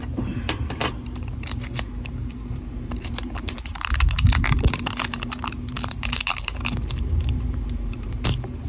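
Plastic shrink-wrap seal crinkling and tearing as it is picked at with tweezers and peeled off a small plastic jar, in an uneven run of crackles and scratches.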